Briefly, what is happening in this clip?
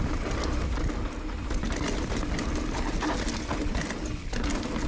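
Mountain bike rolling fast down a dirt singletrack: tyres running over dirt, leaves and roots, with the chain and frame rattling and scattered sharp clacks, under wind buffeting the camera microphone.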